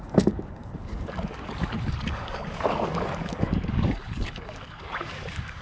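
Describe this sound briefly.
Kayak paddle strokes splashing in the lake water, with wind rumbling on the microphone.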